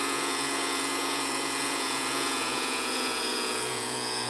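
Ryobi 40 V brushless battery pressure washer running steadily: the hum of its motor and pump under the hiss of the water spray, while it washes mud out of a radiator.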